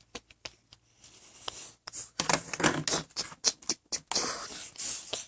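Irregular clicks, taps and rustling from small objects being handled close to the microphone.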